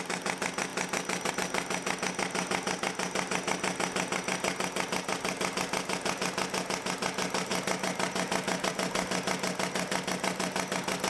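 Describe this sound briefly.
Model two-cylinder four-stroke engine, a stylized early John Deere tractor engine with a 3/4-inch bore, running on compressed air: a rapid, even beat of exhaust puffs at a steady speed.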